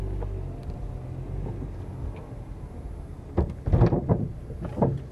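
Car engine running steadily, heard from inside the cabin, with a few louder thumps about three and a half to four and a half seconds in.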